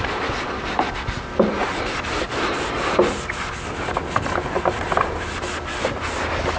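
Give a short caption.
Shop towel wiped by a gloved hand over plastic engine-bay covers, spreading dressing: faint rubbing and scuffing, broken by a few short soft taps.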